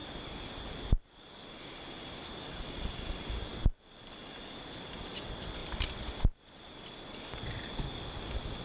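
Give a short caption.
Steady high-pitched insect chorus ringing in several bands.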